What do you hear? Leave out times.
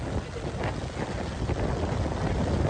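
Strong wind buffeting the microphone.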